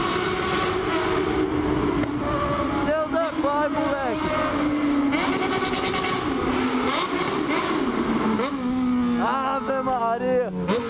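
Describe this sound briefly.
Yamaha XJ6's inline-four with a 4-into-1 straight-pipe exhaust, heard from the rider's seat, revving hard through the gears.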